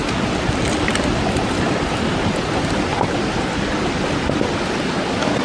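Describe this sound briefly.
Shallow stream running steadily over rocks, with scattered sharp clicks and knocks of stones and sticks being handled and set down.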